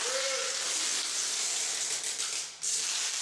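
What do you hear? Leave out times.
Clear adhesive tape being pulled off the roll in long noisy strips.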